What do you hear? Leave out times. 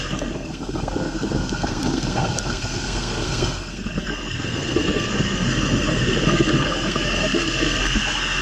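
Underwater noise picked up by a diver's camera: a steady rumble and gurgling of water and air bubbles.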